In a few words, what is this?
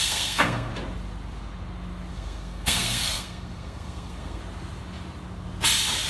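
corner rounding machine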